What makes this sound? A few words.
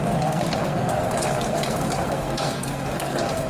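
running water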